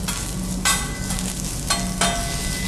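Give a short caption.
Vegetables sizzling on a teppanyaki steel griddle, with many sharp clicks and short metallic rings from spatulas striking and scraping the plate.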